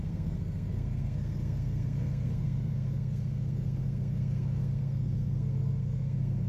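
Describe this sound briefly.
The underfloor diesel engine of a KiHa 48 railcar drones steadily, heard from inside the carriage.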